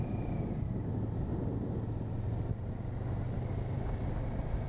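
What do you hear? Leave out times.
Motorcycle engine running under way, its note rising and falling with the throttle through the bends, over a steady low rumble of wind and road noise on the microphone.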